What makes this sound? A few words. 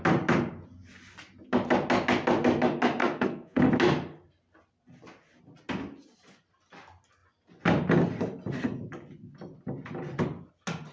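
nail gun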